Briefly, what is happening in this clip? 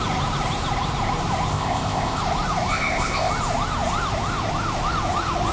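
An emergency siren in a fast yelp.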